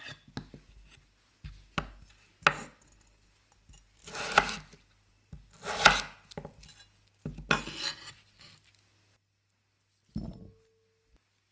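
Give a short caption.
Kitchen knife cutting through raw potato against a wooden cutting board: a run of uneven cuts, some drawn out as the blade slices through.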